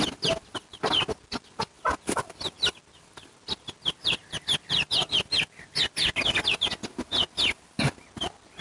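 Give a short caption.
A small flock of backyard chickens, young white broilers and hens, peeping and clucking quietly while they forage. Short, high calls come in quick runs all the way through.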